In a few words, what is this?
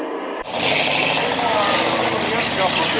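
race car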